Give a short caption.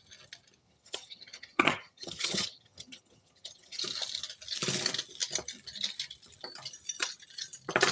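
Tangled costume jewellery (metal chains, pendants and beads) jangling and clinking as hands sort through a pile of it, in irregular spells with short pauses between.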